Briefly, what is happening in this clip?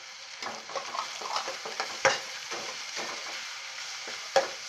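Chopped onion and tomato sizzling in oil in a pan, with a steel spatula stirring and scraping through them.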